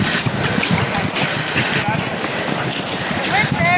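Several horses' hooves clip-clopping in an irregular patter as mounted riders move off, with a few short high rising calls near the end.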